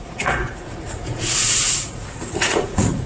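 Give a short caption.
Hands handling a stack of paper sheets on a desk.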